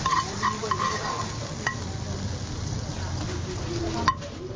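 Food sizzling as it fries in a hot pan and is stirred, with two sharp knocks of a utensil; the sizzle cuts off sharply just after the second knock, near the end.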